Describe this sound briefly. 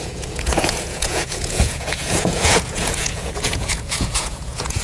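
Adhesive backing being peeled off white hook-and-loop (Velcro) strips, with the plastic release liner crinkling and hands rubbing the strips down.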